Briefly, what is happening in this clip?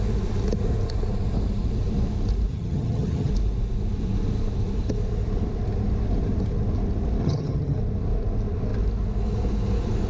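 Steady wind and road rumble on the microphone of a GoPro riding on a racing bicycle at race speed, with a few faint sharp clicks from the bike.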